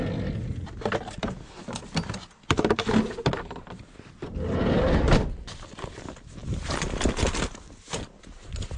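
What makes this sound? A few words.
camp chair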